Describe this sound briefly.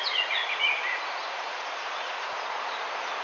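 Birds calling and chirping in short scattered phrases over a steady outdoor background hiss.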